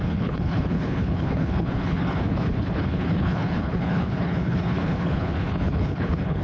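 1939 Harley-Davidson Model EL Knucklehead's 61 cubic inch overhead-valve V-twin running steadily while the bike rides along at low speed.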